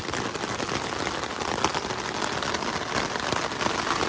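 Steady rain falling on an umbrella held overhead: an even hiss with scattered drop ticks.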